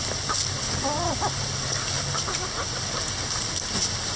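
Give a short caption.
Backyard hens clucking quietly.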